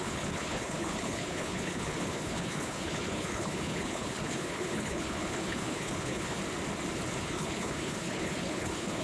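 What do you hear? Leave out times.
Steady, unbroken rush of powerful water, an even hiss and rumble with no breaks or changes.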